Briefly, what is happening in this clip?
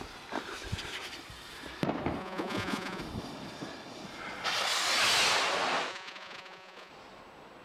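Epic Fireworks Puma rocket.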